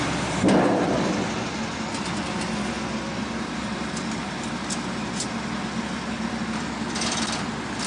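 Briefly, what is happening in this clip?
A Slavutych KZS-9-1 combine harvester's diesel engine running steadily at idle.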